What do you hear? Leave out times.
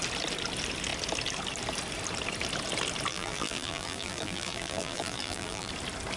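A small spring trickling out of a rock-lined outlet, a thin steady run of water.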